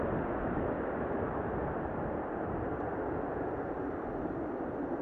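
Jet engines of a Boeing 737-800 (CFM56 turbofans) rushing as the airliner rolls out down the runway after landing, a steady roar that slowly fades, with wind buffeting the microphone.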